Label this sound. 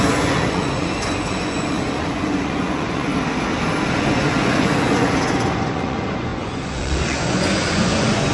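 tram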